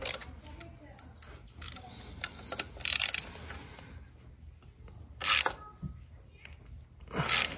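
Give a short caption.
Small hand ratchet with a bit clicking in short bursts as screws are snugged down, with pauses between the strokes.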